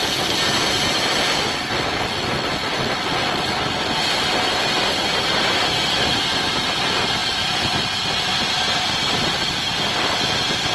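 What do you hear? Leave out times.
Steady rush of wind buffeting a bike-mounted GoPro Hero 9's microphone, mixed with road bike tyres rolling on asphalt at speed.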